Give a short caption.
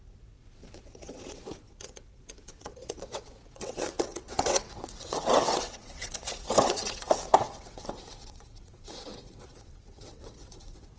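Paper strips rustling and crinkling as they are handled and pressed together by hand.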